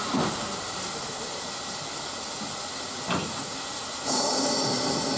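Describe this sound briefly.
GWR 1366-class 0-6-0 pannier tank No. 1369 running slowly into a station with its coaches. Sharp wheel clicks over the rail joints come further apart as it slows. Three loud bursts of steam hiss break over them.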